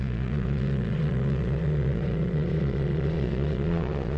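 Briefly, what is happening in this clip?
BMW F900R's parallel-twin engine running steadily on the move, its pitch stepping up and down a few times as the revs change.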